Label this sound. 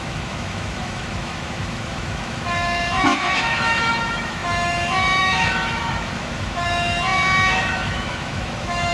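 horn tune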